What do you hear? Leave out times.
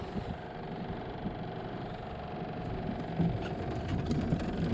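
A steady motor hum over a haze of wind noise.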